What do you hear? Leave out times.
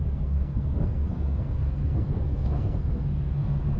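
Motor trawler's diesel engines running steadily under way, a low even drone, with wind buffeting the microphone.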